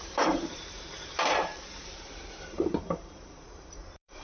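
A glass pot lid being set onto a stainless steel cooking pot: two sharp clinks about a second apart, then a few lighter taps.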